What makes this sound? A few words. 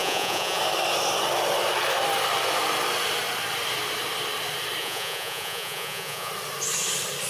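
vehicle engine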